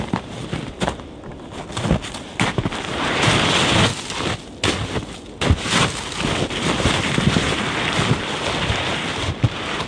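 Footsteps crunching in snow, then the crinkling rustle of a Jerven bag's fabric being lifted and shaken out over a foam sleeping mat.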